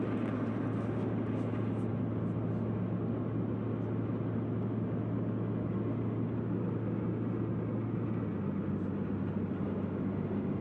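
Steady engine drone and road noise of a vehicle driving at speed. The engine's hum drops slightly in pitch about eight seconds in, and the sound cuts off abruptly just before the end.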